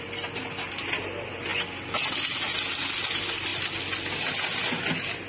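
A JCB 3DX backhoe loader's diesel engine runs with a steady drone while its bucket drags through dry brush and branches, which crackle and snap. A louder rustling scrape lasts from about one and a half seconds in until about five seconds in.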